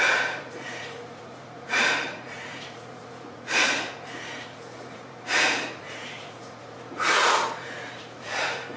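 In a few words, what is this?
breathing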